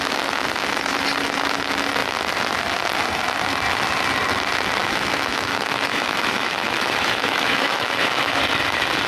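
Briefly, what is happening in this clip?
Heavy rain pouring down steadily in a dense hiss.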